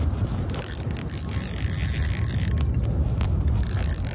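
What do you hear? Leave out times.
A fishing reel ratcheting in three bursts of fast clicking while a hooked largemouth bass is played on a bent rod.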